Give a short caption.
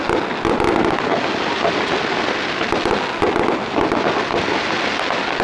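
Aerial fireworks going off: a fast, dense run of pops, bangs and crackles.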